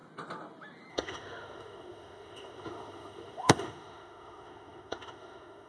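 Aerial fireworks going off: a string of sharp bangs at uneven intervals, the loudest about two-thirds of the way in.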